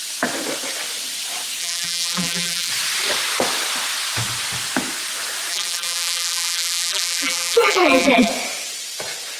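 Baking soda and vinegar fizzing with a steady hiss as a metal spoon stirs the foam on a plastic tray, with several sharp clicks of the spoon against the tray. Near the end a brief loud squeal cuts in.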